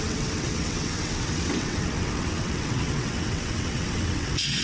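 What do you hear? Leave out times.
Steady machinery din in a plywood mill.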